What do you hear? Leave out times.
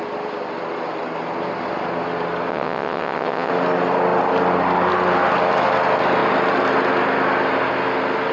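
Cub Cadet ZTS1 zero-turn mower running and mowing, its engine and 46-inch cutting deck growing louder as it comes near.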